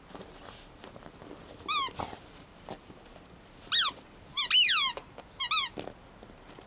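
A dog's squeaky toy shaped like a little black shoe, squeezed in a black Labrador's jaws as he chews it. It gives a short squeak about one and a half seconds in, then a run of louder squeaks, some longer and falling in pitch, between about three and a half and five and a half seconds in.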